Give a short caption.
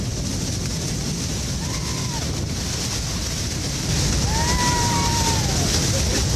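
Loud, steady roar of Niagara's Horseshoe Falls heard from a tour boat close under the falls, with wind and spray buffeting the microphone.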